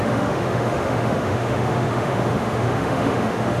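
Steady background hiss with a faint low hum: room tone, with no distinct sound from the pipette pump.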